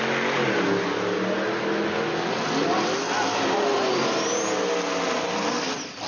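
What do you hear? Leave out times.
Drag-racing car engines revving loudly, their pitch rising and falling, over a heavy background of engine noise.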